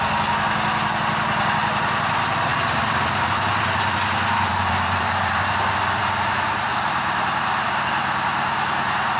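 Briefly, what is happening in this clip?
2014 Yamaha Bolt's air-cooled V-twin.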